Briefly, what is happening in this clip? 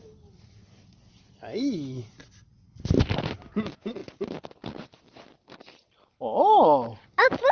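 Irregular sharp cracks, snaps and knocks as a busted lower trim piece on a Chevy Blazer's front bumper is wrenched and pulled off by hand.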